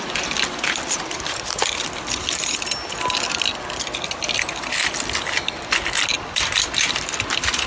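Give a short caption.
A bunch of keys on a ring jangling and clinking in the hand, with irregular light metallic clicks.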